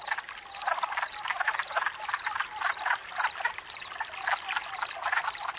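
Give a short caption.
A chorus of frogs croaking: many short, irregular calls overlap.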